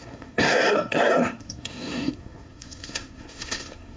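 A man coughs twice in quick succession, loudly, then softer rustling of paper pages near the end.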